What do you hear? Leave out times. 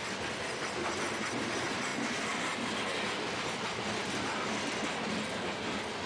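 Norfolk Southern coal train's hopper cars rolling steadily past: a continuous rumble with many sharp clicks at uneven intervals from the steel wheels running over the rail joints.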